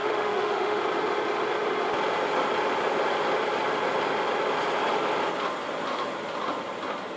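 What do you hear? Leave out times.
Engine lathe with a geared headstock starting up.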